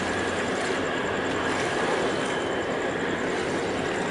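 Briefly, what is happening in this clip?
Steady drone of ship machinery across the harbour.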